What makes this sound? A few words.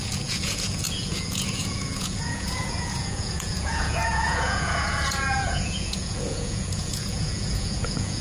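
rooster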